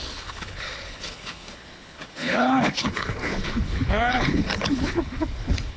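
A man's wordless shouts or whoops: a rising-and-falling call about two and a half seconds in and a louder drawn-out one about four seconds in, with shorter calls after. Before them there is only a faint rush of wind and movement.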